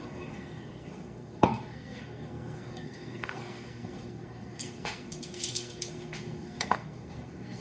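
Metal serving utensils knocking and clinking against a bowl of shredded chicken: one sharp knock about one and a half seconds in, then a few lighter clicks later on, over a faint steady hum.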